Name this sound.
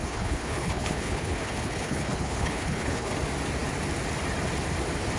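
rain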